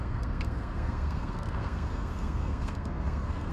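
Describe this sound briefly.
Steady low rumble of wind and distant road traffic.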